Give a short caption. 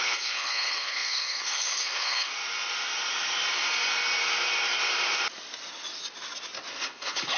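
Radial arm saw with a two-blade dado stack running and being pulled through plywood drawer parts in several passes to cut lock rabbets, its whine and cutting noise rising and falling as each pass starts and ends.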